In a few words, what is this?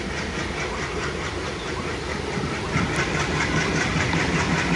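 diesel locomotive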